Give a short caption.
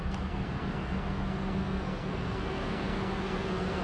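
Heavy road-construction machinery running.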